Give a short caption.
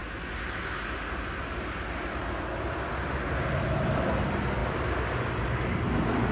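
Claas Jaguar 970 forage harvester with its MAN V8 engine running under load while chopping maize, mixed with a tractor pulling a silage trailer alongside.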